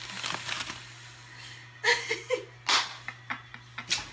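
A woman laughing, with one loud sharp smack just before three seconds in and a smaller one after four, over a steady low hum.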